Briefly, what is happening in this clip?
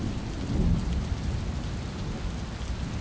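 Thunderstorm: steady rain.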